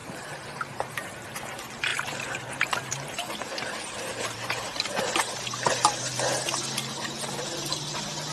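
Footsteps of a hiker and a dog walking a rocky dirt trail: scattered scuffs and clicks of shoes and paws on dirt and stone, over a low steady hum.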